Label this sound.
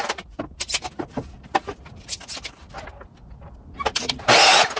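miter saw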